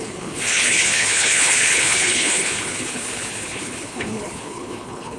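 Fish head, potato chunks and rice grains sizzling in hot oil in a pan: a loud hissing sizzle comes on suddenly about half a second in and slowly dies down, with a sharp click near the end.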